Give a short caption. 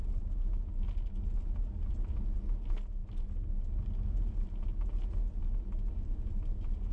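Chevrolet V8 car cruising on a gravel road: a steady low rumble of engine and tyres, with scattered light clicks and rattles.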